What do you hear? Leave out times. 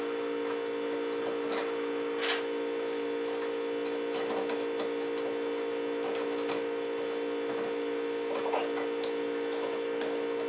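Steady hum with scattered light clicks and ticks of small screws and metal plates being handled and fitted while a slack adjuster repair kit's four screws are installed.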